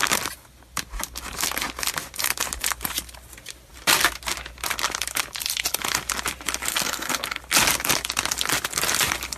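Clear plastic bag crinkling as it is handled and opened, with irregular crackles and a louder, sharp crackle about seven and a half seconds in.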